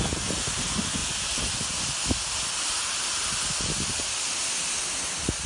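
Steady rushing hiss of storm runoff pouring down a mountainside, with wind buffeting the microphone in uneven low gusts and a couple of sharper knocks.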